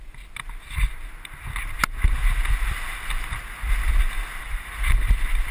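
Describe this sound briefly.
Mountain bike riding fast down a forest trail, heard from a handlebar-mounted camera: wind rushing over the microphone and tyres running over the dirt and gravel, with the bike rattling and a few sharp knocks as it hits bumps and roots.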